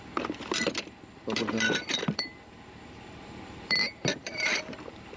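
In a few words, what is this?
glasses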